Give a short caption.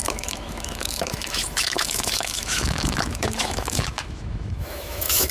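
Car tyre rolling over and crushing plastic soda bottles and ice cream cups, heard close up from a microphone on the ground: repeated cracking, crunching and breaking with a low rumble from the tyre, in several separate takes with short pauses between them.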